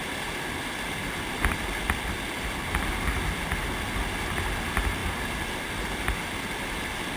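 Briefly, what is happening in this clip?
River white water rushing steadily over a rocky ledge in a rapid.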